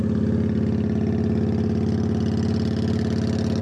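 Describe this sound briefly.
2005 Honda Shadow Aero VT750CA's 750cc liquid-cooled carbureted V-twin, breathing through aftermarket Vance & Hines staggered chrome pipes, starts up at once and idles steadily.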